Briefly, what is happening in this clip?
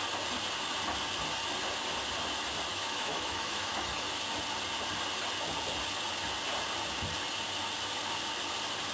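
Candy GO4 1274 LH washing machine taking in water.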